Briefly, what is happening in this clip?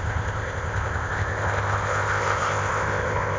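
Al-Ghazi farm tractor's diesel engine running hard while the tractor is stuck in deep mud and trying to drive out.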